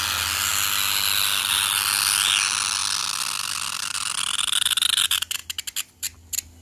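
Electric arc between carbon rods in a kiln-brick cavity, hissing and crackling loudly. A little after four and a half seconds in it sputters in a string of sharp crackles and goes out about a second later.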